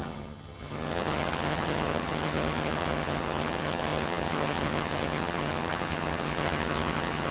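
Sea waves washing over a rocky shoreline, a steady rushing noise, with wind rumbling on the microphone. The noise dips briefly just under half a second in, then holds steady.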